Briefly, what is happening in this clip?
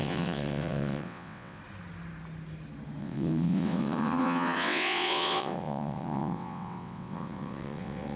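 Two high-performance cars accelerating hard past on a street.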